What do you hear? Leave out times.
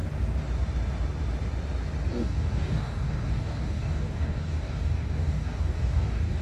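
Steady low rumble of outdoor background noise, with no clear events in it.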